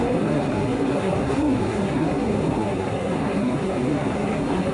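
Steady cabin noise inside an Airbus A320-214: the low, even rumble of its CFM56 engines and the airflow, heard from a seat over the wing.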